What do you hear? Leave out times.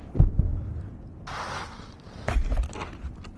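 Metal clicks, clinks and knocks from the snowblower's driveshaft yoke being handled with gloved hands while its broken shear pin is replaced.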